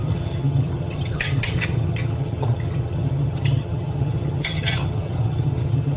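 A metal fork and knife clinking and scraping against a ceramic plate while cutting through a pancake, in a few short sharp clinks that bunch together about one and a half seconds in and again about four and a half seconds in.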